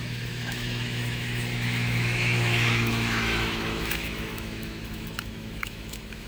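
An engine passes by: a steady hum that grows louder to a peak about two and a half seconds in, then fades away. Several sharp crackles follow in the second half, from the burning embers.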